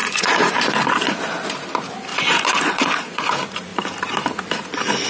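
Metal spoon stirring and scraping a sticky shampoo-and-glue slime mixture in a plastic tub, with irregular clicks and scrapes as the mix thickens into slime.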